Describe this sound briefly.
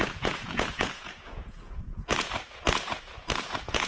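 Pistol shots fired rapidly during a competition stage.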